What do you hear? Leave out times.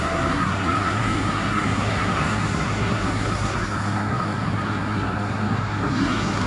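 Hino FG 235 Ti crane truck's diesel engine running to power its HMF 1800 knuckle-boom crane as the boom is extended, with a steady high whine throughout.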